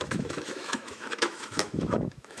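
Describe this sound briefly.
Cardboard box and its plastic wrapping handled and moved aside.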